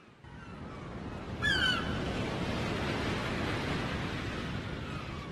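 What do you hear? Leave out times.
Gulls calling.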